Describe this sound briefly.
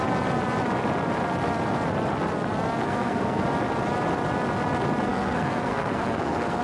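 Parrot Disco fixed-wing drone's electric motor and rear pusher propeller whining steadily in flight, its pitch drifting gently up and down, over a steady rushing noise.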